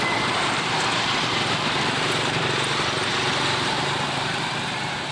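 Road traffic noise: a motor vehicle running close by over a steady rushing sound, easing off near the end.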